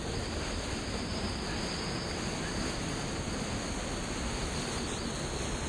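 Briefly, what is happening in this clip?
Whitewater rapid in a rocky gorge: fast water pouring over rock ledges, a loud, steady rushing noise with no let-up.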